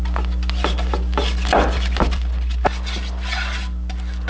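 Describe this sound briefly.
Bristle brush spreading epoxy fill coat over a wooden paddle blade: soft, irregular brush strokes and light taps.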